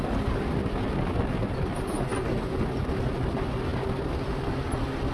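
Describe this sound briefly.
Motorcycle cruising at a steady speed: constant wind rush over the bike-mounted microphone, with the engine's even hum underneath.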